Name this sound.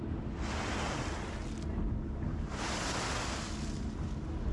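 water splashing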